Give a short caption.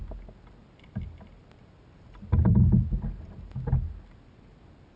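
Plastic sit-on-top kayak being fished from and paddled: mostly quiet, with scattered small clicks and knocks of gear against the hull.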